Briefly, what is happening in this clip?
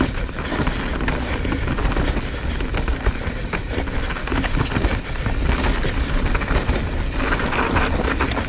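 Mountain bike descending a dirt singletrack: wind rushing over the microphone and tyres rolling on dirt, broken by frequent sharp clatters as the bike hits bumps.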